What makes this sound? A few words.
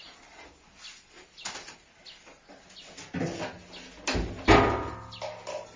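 tandoor lid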